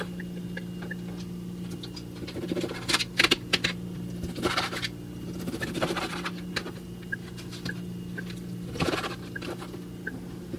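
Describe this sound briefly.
Knife cutting raw chicken breast into pieces, the blade tapping on the board underneath at an irregular pace, over a steady low hum.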